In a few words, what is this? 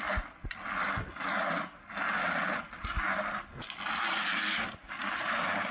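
drift trike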